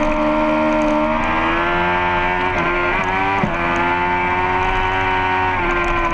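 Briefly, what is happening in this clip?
Racing motorcycle engine running hard on track, its pitch rising and falling as the rider accelerates, shifts and slows for corners.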